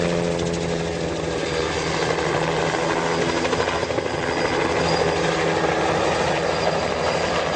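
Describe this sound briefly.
Helicopter flying low: a steady drone of rotor and engine.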